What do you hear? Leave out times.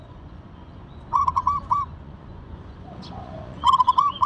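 Zebra dove (perkutut) singing.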